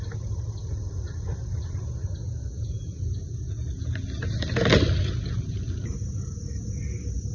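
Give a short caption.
Fiskars X15 axe chopping into dead tree wood.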